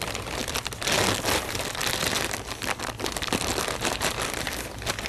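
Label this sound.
plastic bag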